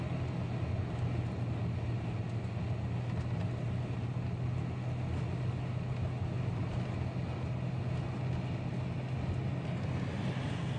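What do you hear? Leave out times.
A car driving along an unsealed dirt road, heard from inside the cabin: a steady drone of engine and tyre noise with a constant low hum.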